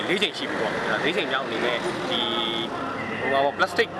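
A man talking, with no other sound standing out.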